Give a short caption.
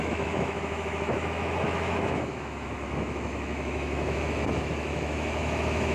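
Fishing boat's engine running steadily underway, a low drone with a held hum, with wind buffeting the microphone.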